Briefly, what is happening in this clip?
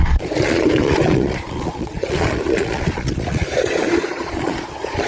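Kayak paddle strokes splashing and sloshing through shallow, muddy water at an irregular pace.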